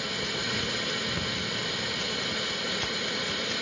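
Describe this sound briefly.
Submerged arc welding equipment running during a stainless steel weld pass: a loud, steady machine drone with a steady hum.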